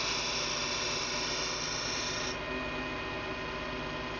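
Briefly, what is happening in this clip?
Wood lathe running with a steady motor hum while a hand-held turning tool cuts a spinning hardwood duck-call blank.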